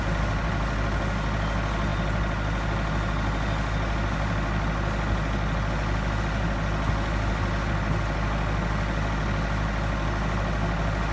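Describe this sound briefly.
Steady engine drone of the high-pressure washing pump set running without change, with a constant hiss over it.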